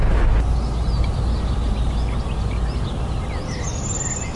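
Outdoor ambience: a low steady rumble with faint bird chirps. A louder rumble cuts off about half a second in.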